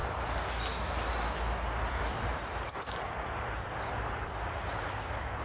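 A small songbird singing: a steady run of short, high chirps, about two a second, switching between a higher and a lower note. Low rumble of wind or camera handling underneath, with a couple of soft footsteps on leaf litter.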